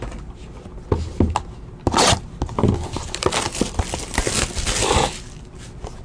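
Two light clicks of a plastic card case being set down, then plastic wrapping being torn and crinkled off a sealed trading-card box in irregular rips and rustles for about three seconds.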